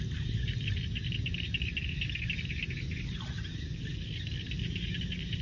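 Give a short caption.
Insects trilling steadily with a constant high pulsing buzz, over a low rumble and faint crackling.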